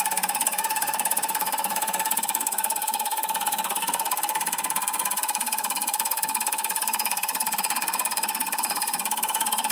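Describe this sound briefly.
Common rail injector test bench running a test on a Bosch 0445120343 injector: a steady whine under a rapid, even pulsing as the injector is fired over and over.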